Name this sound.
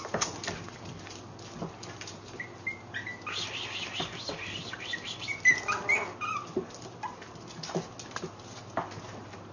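puppy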